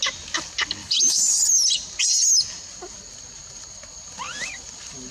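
Baby long-tailed macaque screaming in distress: a few short squeaks, then two long, high-pitched, wavering screams about a second in, then faint rising chirps near the end. This is the cry of an infant whose mother is refusing to let it nurse.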